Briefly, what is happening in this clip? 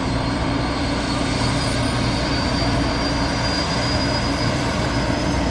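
Boeing 929 Jetfoil's gas turbine starting while the vessel lies moored, over a steady low drone of its running machinery.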